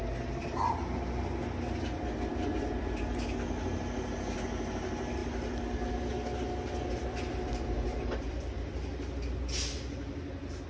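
Whirlpool Xpert System top-load washer spinning its tub during the service-test spin cycle: a steady mechanical rumble with a motor whine. The whine stops about eight seconds in, and a single sharp click follows about a second later. In test mode the spin runs, showing the motor and shift actuator work.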